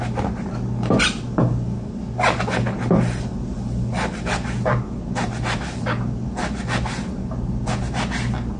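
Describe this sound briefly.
Kitchen knife cutting long Asian eggplant on a cutting board.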